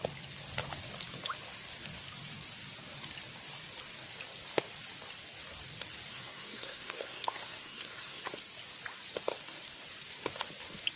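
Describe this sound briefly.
Light rain falling and dripping onto wet pavement and puddles: a steady soft hiss with many scattered drop ticks.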